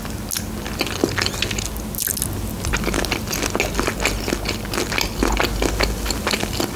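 Close-miked chewing of a mouthful of creamy ribbon pasta: a steady run of wet mouth clicks and smacks, with two louder smacks near the start.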